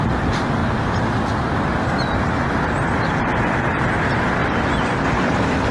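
Steady outdoor traffic rumble that slowly grows louder near the end as a car approaches.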